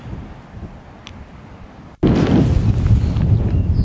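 Wind rumbling on the microphone, low and fairly quiet at first, then cutting in much louder at an abrupt edit about two seconds in. A few faint high chirps are heard near the end.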